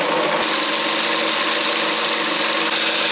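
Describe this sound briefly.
Food processor motor running steadily at full speed, its blade chopping walnuts, mushrooms and garlic into a coarse mix.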